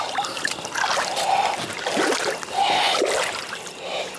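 Shallow water splashing and sloshing as hands grab a large crucian carp at the water's edge, the fish churning the water. The sharpest splash comes about three seconds in.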